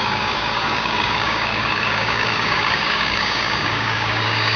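Engine running steadily with a low, even hum, amid steady outdoor background noise.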